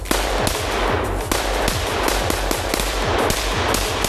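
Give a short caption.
Rapid rifle fire.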